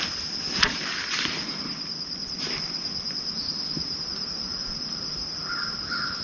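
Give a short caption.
Steady high-pitched insect drone.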